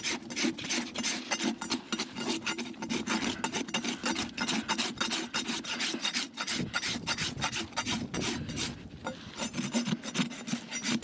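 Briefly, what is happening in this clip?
A farrier's hoof rasp filing across the ground surface of a horse's hoof in quick, repeated back-and-forth strokes, with a few brief pauses between runs.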